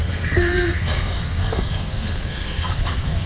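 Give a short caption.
Outdoor insects chirping: short high chirps repeat evenly, over a steady low wind rumble, with a few faint bird calls.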